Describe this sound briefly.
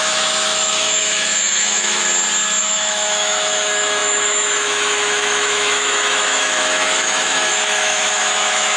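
Align T-Rex 500 electric RC helicopter spooling up.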